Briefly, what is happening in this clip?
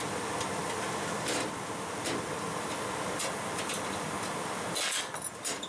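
Twinned 1985 Carrier 58GP gas-fired furnaces running with both burners lit and the blowers on: a steady rush of air with a faint steady tone, broken by scattered clicks and knocks.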